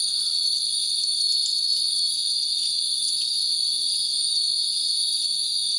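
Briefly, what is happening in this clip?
Hundreds of Japanese wind bells (fūrin) tinkling in the breeze over a steady high drone of insects, likely cicadas.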